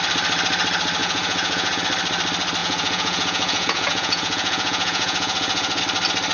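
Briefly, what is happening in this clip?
Wood-Mizer LT10 sawmill's engine running steadily, not cutting, with a few sharp knocks as a cant hook is worked against the log.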